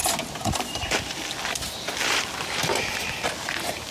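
Scattered light knocks and clicks from a pull-out camp kitchen drawer being handled as its hinged wooden lid is lifted open.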